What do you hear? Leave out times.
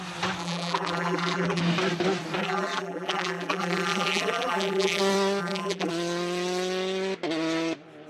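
Rally cars at full throttle on a tarmac stage, one after another: engines revving hard, the pitch climbing through each gear and falling back at every upshift, with the note breaking off abruptly several times as one car gives way to the next.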